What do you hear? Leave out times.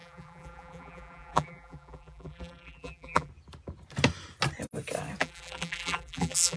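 Card stock, a ruler and a mechanical pencil being handled on a paper trimmer while a measurement is marked.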